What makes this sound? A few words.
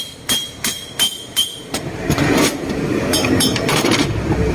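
hammer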